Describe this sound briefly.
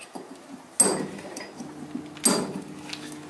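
Steel piston parts and snap-ring pliers clinking on the bench as a wrist-pin retaining clip is fitted to a Cummins 6.7 piston.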